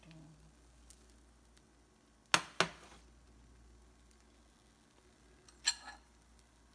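Kitchenware knocking and clinking during cooking: two sharp knocks about a quarter second apart roughly two seconds in, then a single ringing clink about five and a half seconds in.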